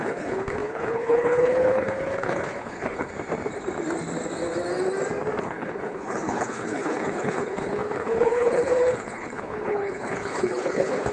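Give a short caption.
Go-kart motor running under the driver.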